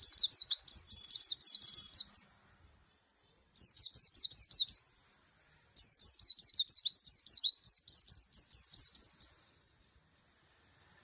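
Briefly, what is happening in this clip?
Yellow-breasted (dakun) white-eye singing a run of rapid, high-pitched warbling phrases.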